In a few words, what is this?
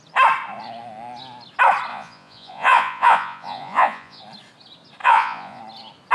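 dog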